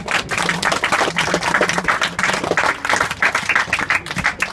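Audience applauding: a loud, dense patter of many hands clapping.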